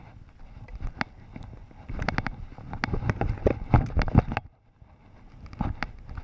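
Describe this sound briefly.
Skis hissing and swooshing through deep powder snow in repeated turns, with frequent sharp clicks and knocks and two short quiet breaks.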